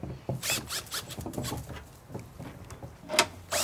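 Cordless Milwaukee drill cranking a trailer's scissor corner jack down to stabilize it: the drill stops at the start, followed by a few seconds of light scattered clicks and rattles. Near the end the drill spins up and runs steadily again.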